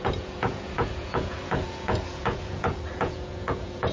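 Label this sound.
chisel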